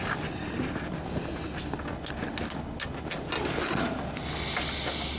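Scattered light clicks and knocks of hand tools on metal while a tractor starter is being unbolted and removed, the sharpest knock about four seconds in, followed by a brief hiss.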